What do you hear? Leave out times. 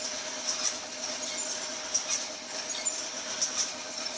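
Automatic tissue sachet packing machine running: a steady mechanical hum with a high squeal, and a regular, repeating clicking from its moving parts.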